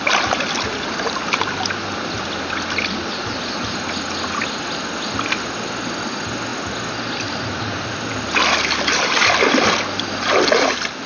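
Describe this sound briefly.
Water trickling and running steadily.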